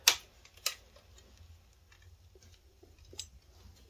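A few faint, sharp plastic clicks and taps from handling a telescope tripod's accessory tray as it is worked onto the leg braces: three in the first second and one more about three and a half seconds in, otherwise near silence.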